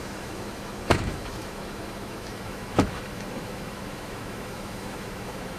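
Two sharp thumps about two seconds apart over a faint, steady low hum.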